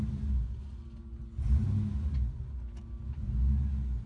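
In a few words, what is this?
car engine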